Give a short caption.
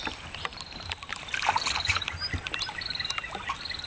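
Birds chirping repeatedly in short calls from the mangroves, with scattered sharp clicks and knocks around a small wooden boat.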